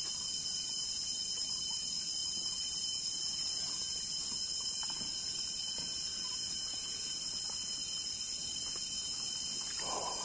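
Steady high-pitched chorus of rainforest insects, droning without a break, with a faint short sound near the end.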